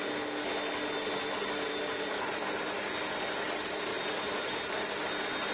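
Electric stand mixer running steadily with a constant whir, its beaters whipping egg whites and sugar into a meringue foam. The motor sound cuts off about five and a half seconds in.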